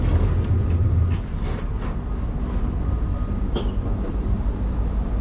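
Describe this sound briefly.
Lisbon Remodelado heritage tram running, heard from on board.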